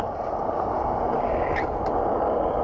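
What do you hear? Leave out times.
Skateboard wheels rolling steadily over smooth concrete, a continuous gritty rumble with a few light clicks along the way.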